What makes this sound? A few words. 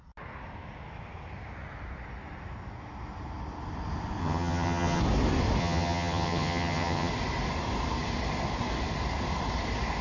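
train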